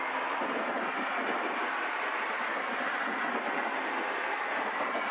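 Steady, even drone of a Zenith CH750 Cruzer's engine and propeller in level flight, heard inside the cockpit.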